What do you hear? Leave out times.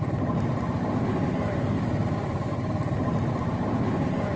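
A motor vehicle's engine running steadily while it travels along, a constant hum with no changes in speed.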